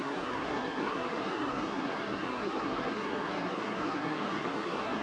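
Steady room background noise: an even hiss with a faint low hum, unchanging throughout, like a running fan or air conditioner in a small room.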